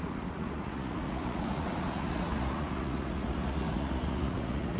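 Street traffic noise: a steady rumble of cars passing on the road.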